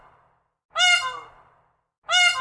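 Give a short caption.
Peacock calling.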